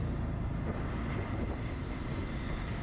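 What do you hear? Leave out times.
Auto-rickshaw running steadily under way, its small engine heard loud and close from inside the open rear passenger cabin, along with the rush of the ride.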